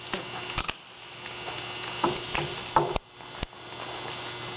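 Steady room noise with a faint electrical hum, broken by a handful of sharp, irregular knocks and taps.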